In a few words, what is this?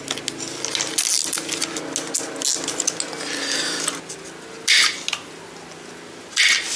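power screwdriver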